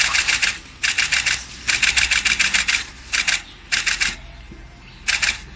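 Camera shutters firing in bursts of rapid clicks, six bursts in all. The bursts come close together at first, then grow shorter and farther apart.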